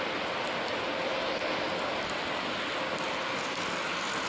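Aquila A211 light aircraft's Rotax 912 S piston engine and propeller as a distant, steady drone, thinned by a hiss of wind and air.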